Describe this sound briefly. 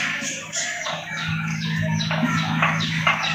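Birds chirping.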